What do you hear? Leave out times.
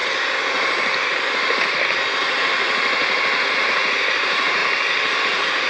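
Elekta electric hand mixer running steadily, its beaters whirring through a runny egg, sugar and oil mixture in a bowl.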